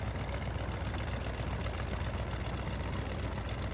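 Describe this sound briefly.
Hino F20C V8 diesel engine of a tracked paddy-field tilling machine running steadily with a deep, even sound.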